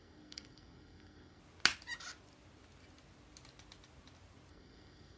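Plastic Lego bricks clicking as the pieces of a Lego elephant model are handled and pressed together: a few faint clicks, one sharp click about one and a half seconds in followed quickly by two smaller ones, then a few more faint clicks.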